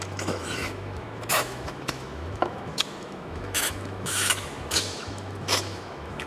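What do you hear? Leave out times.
Close-up eating sounds of someone sucking and chewing meat off the bones of a curried snapper head, with sharp wet smacks and slurps at irregular intervals.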